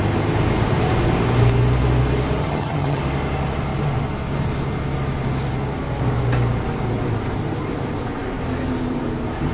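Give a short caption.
Cabin sound of a Mitsubishi KK-MK23HJ diesel route bus on the move. The engine drone rises and falls in pitch several times as the bus speeds up and slows.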